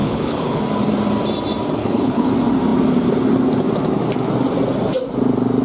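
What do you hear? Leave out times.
Diesel intercity bus engines running and moving about, with general traffic noise.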